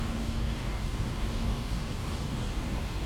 Berlin Bürknerstr., backyard window - storm approaching
autumn morning, a storm is approaching, unusual sounds in the backyard, unquiet air
(Sony PCM D50, Primo EM172)